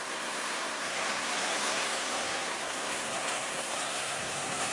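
Steady rushing noise of sea surf washing in, swelling slightly about two seconds in.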